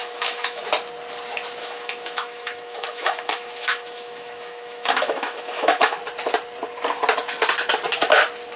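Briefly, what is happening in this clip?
Aluminium foil crinkling as it is squeezed and shaped by hand, in two long spells with small rustles and clicks between them. A faint steady hum sits under it.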